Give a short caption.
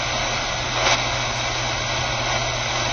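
Steady shortwave static hissing from a QFX R-14 portable radio's speaker as it is tuned across the 31-meter band, with no station coming through.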